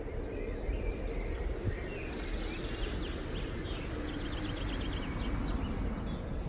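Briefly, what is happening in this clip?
Outdoor ambience.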